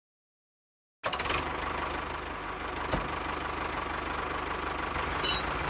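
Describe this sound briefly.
Miniature model water-pump engine running steadily: a mechanical hum with an even low beat.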